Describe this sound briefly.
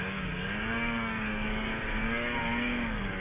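Snowmobile engine running under the rider.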